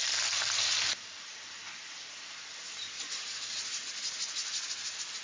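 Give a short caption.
Sliced potatoes sizzling loudly in hot oil in a nonstick frying pan while a silicone spatula turns them.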